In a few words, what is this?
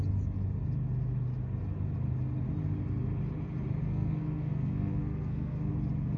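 motor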